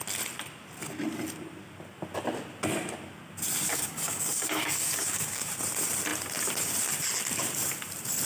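Plastic packaging wrap crinkling as it is handled and pulled away from a dome security camera, steady and dense through the second half. A sharp click comes about two and a half seconds in, among lighter handling noises before the crinkling starts.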